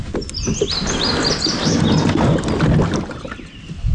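Plastic kayak hull being worked over a log jam: scraping and bumping against wood, with a heavy knock about three seconds in and another near the end. A bird sings in the first couple of seconds.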